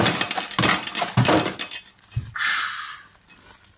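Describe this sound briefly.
Paper towel being grabbed and crumpled around a hand.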